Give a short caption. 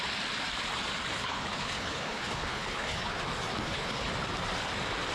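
Rainwater runoff from a heavy downpour rushing in a steady torrent, sounding like a waterfall.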